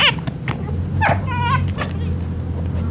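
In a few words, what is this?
fox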